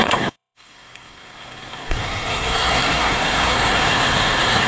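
A sudden rain shower falling steadily on a grassy field, an even hiss of rain that comes in abruptly about two seconds in. Before it, a couple of sharp clicks and a short stretch of near silence.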